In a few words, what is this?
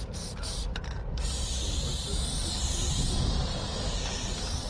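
spray can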